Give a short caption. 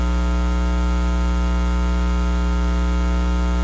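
Steady electrical mains hum with a buzzy stack of overtones, unchanging throughout.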